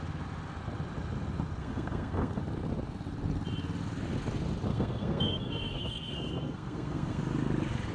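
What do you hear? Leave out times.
Road traffic heard from a moving two-wheeler: motorcycle and scooter engines running steadily, with road and wind noise.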